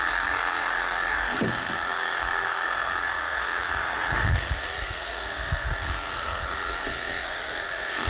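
Wahl KM2 electric animal clippers with a #40 surgical blade running with a steady buzz as they shear a long-haired Persian cat's coat, with a few short dull bumps along the way.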